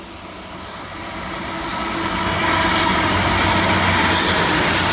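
GWR Class 800 Intercity Express Train approaching and passing through the station under its underfloor diesel engines. A steady engine drone grows louder throughout, and a rushing hiss from wheels and air swells near the end as the carriages go by.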